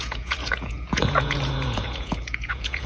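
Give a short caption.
A mother dog licking and chewing at her newborn puppy: faint, irregular wet smacking and crunching clicks.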